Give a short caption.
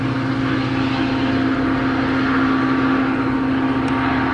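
Metro-North commuter train running along the platform with a steady low engine hum and a whine that rises slowly in pitch as it picks up speed.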